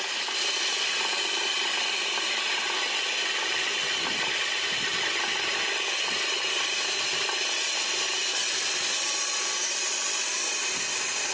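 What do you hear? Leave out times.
Felder Variofeed 4 power feeder running unloaded, its electric motor and gearbox turning the four orange feed wheels with a steady mechanical running sound.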